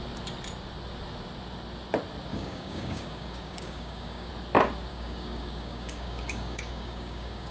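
Metal hand tools clinking and knocking as a socket wrench with an extension is brought up and fitted to a bolt on a bare cast-iron diesel engine block, in scattered sharp clicks, a few seconds apart.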